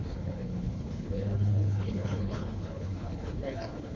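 Indistinct chatter of bystanders' voices, with a low steady engine hum that swells about one and a half seconds in and fades out by about three seconds.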